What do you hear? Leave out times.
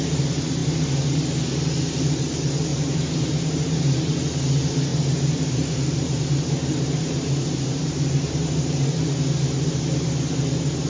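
Steady hum and even air hiss of a spray-paint booth's ventilation, unchanged throughout.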